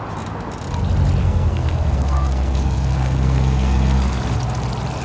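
A low rumble on the phone's microphone, starting about a second in and easing off after about four seconds, over a steady hiss: handling noise as the phone is moved.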